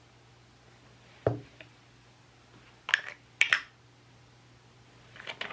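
Small cosmetic containers being handled: a dull knock, then two sharp clicks, then a quick run of small clicks and scrapes as the lid of a small glass jar is twisted.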